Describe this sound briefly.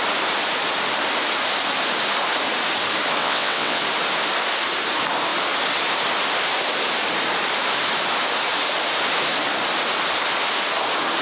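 Water rushing steadily through an indoor kayak-canoe training tank, a continuous even noise that does not change.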